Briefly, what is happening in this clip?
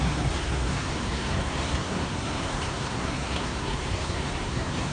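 Steady heavy rain falling on a wet street and pavement, an even hiss.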